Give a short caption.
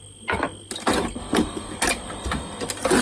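Irregular clicks, knocks and clatter of hands working at a capsule coffee machine: a mug handled.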